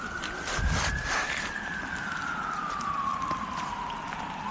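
Emergency-vehicle siren wailing: a single tone that rises, slides slowly down over about three seconds, then starts to rise again near the end. A brief low rumble comes about a second in.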